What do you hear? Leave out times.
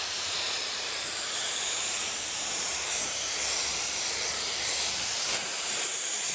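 Gravity-feed compressed-air paint spray gun hissing steadily as it sprays automotive paint onto a panel.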